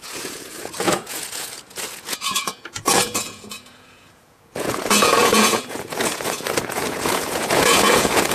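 Parts of a small portable charcoal grill being unpacked: crinkling wrapping and a single metal clank about two and a half seconds in. After a short silence, charcoal briquettes clatter out of the bag into the metal grill bowl.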